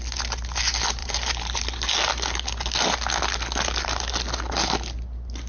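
Shiny wrapper of a 1994 Fleer Sunoco baseball card pack crinkling as it is torn open by hand, with louder rips about two and three seconds in; it stops about five seconds in.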